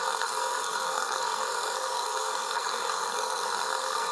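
Atlas metal lathe running steadily, a whine of several steady tones over a hiss, while a starter bit centre-drills a dimple into the end of a spinning aluminum blank.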